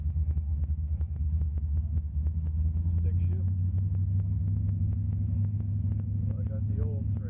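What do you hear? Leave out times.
A 1967 Oldsmobile Cutlass convertible's engine rumbles steadily as the car cruises slowly in traffic, heard from inside the car. Indistinct voices can be heard faintly behind it.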